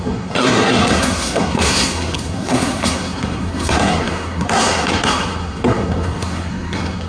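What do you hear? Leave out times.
Cardboard gift box being opened by hand: paperboard flaps and inner tray scraping and rustling.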